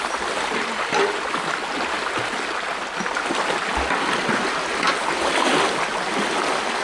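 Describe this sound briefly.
Shallow river flowing with a steady rush and trickle of water, with a few short splashes from wading in the current.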